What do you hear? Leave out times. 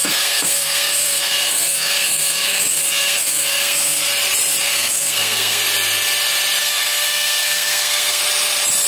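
Angle grinder running with a steady whine, its disc grinding the steel teeth of a band saw blade to sharpen them.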